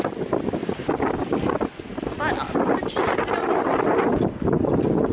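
Wind buffeting a handheld camera's microphone outdoors in uneven gusts, with a brief lull about one and a half seconds in.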